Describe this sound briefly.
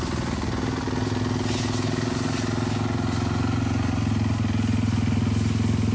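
Honda CRF450R's single-cylinder four-stroke engine idling steadily.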